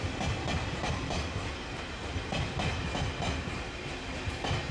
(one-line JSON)
{"title": "Fongshan, Kaohsiung - Beside the railroad", "date": "2012-03-17 13:46:00", "latitude": "22.63", "longitude": "120.36", "altitude": "10", "timezone": "Asia/Taipei"}